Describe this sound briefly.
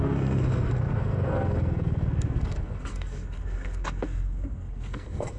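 A small motorbike engine idling steadily.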